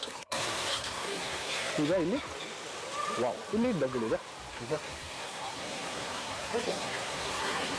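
Steady rush of running water from an indoor pond that starts suddenly about half a second in, with people's voices over it.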